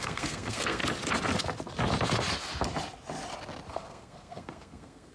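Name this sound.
paper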